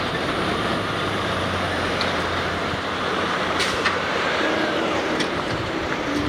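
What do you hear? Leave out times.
Busy city street traffic.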